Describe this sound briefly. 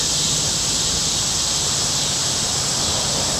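Steady, high-pitched chorus of insects, an even hiss that holds without a break.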